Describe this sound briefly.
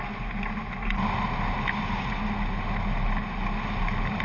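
Steady rush of air buffeting the microphone of a camera mounted on a hang glider in flight, with a deep rumble.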